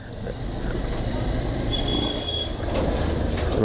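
Steady low rumble of road traffic and a moving vehicle, as heard from a motorcycle riding through traffic. A brief high-pitched tone sounds about two seconds in.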